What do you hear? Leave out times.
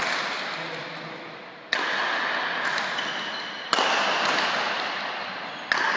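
A leather pelota ball cracks off wooden paletas and the front wall of an indoor left-wall fronton during a long rally.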